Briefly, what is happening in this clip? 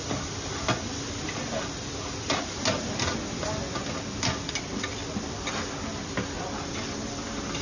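Two metal spatulas scraping and stirring across a large flat pan as an oyster and taro omelette fries in oil, sizzling steadily, with frequent sharp clicks where the spatulas strike the pan.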